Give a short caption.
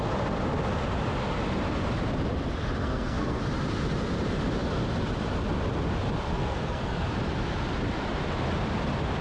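Ocean surf breaking and washing up a sandy beach.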